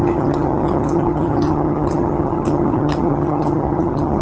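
A person chewing food, with scattered faint, irregular soft clicks from the mouth and food, over a steady low hum.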